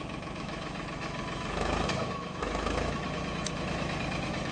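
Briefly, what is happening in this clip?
Engine of a 1965 McCormick 326 tractor running steadily as the tractor drives off, getting gradually quieter as it moves away.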